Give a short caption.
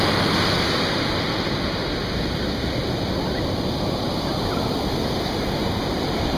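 Atlantic Ocean surf breaking and washing up a sandy beach.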